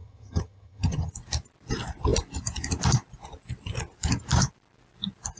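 Typing on a computer keyboard: an irregular run of key clicks, starting about half a second in, with a short pause before the last few keystrokes.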